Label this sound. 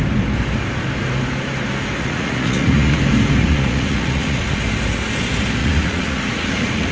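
rain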